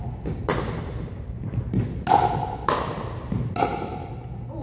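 Pickleball rally: paddles striking the plastic ball and the ball bouncing on the hardwood floor, a quick series of sharp pops, several with a brief ringing tone. Each hit echoes in the large gym.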